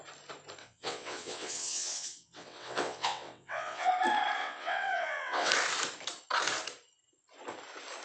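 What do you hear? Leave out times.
Cardboard package being opened by hand: packing tape cut and torn, cardboard flaps scraped, pulled and folded, in a string of short rips and rustles.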